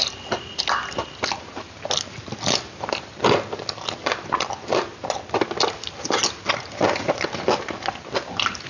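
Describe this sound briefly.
Close-up crunching and chewing of crisp deep-fried snacks, pakoras and chops, bitten and chewed with the mouth near the microphone.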